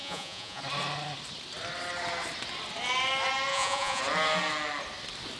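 A flock of sheep bleating as they crowd together, several calls overlapping, with two long, wavering bleats, the loudest, about halfway through.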